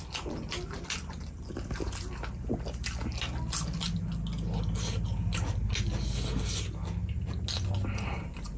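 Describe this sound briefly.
Close-miked eating sounds of two people eating chicken and rice by hand: chewing and biting with many short wet clicks and smacks, over a low steady hum.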